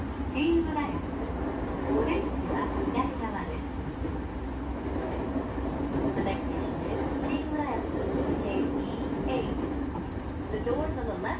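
Interior running sound of a JR East 209-500 series electric multiple unit at speed: a steady rumble of wheels on rail with motor noise, heard from inside the passenger car.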